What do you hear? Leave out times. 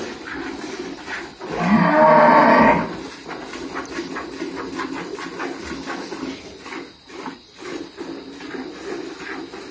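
Cattle mooing.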